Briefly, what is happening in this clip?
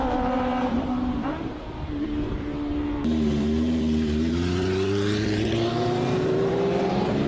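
Motorcycles pulling away one after another, each engine's pitch climbing, dropping at a gear change and climbing again. The first is a Harley-Davidson Sportster V-twin, followed after abrupt changes by other bikes accelerating off.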